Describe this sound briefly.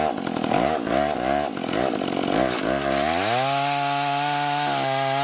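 Vintage Husqvarna two-stroke chainsaw running at high speed while cutting through a large log.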